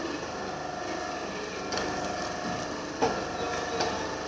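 A silicone spatula stirring thick gravy in a kadhai, with a few soft scrapes and taps against the pan about two, three and four seconds in, over a faint steady hum.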